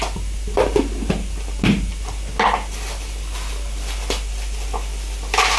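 Small plastic spice packets crinkling and plastic tubs and lids being handled and set down, giving a scattering of sharp clicks and taps. A longer crinkle of plastic bag comes about five and a half seconds in.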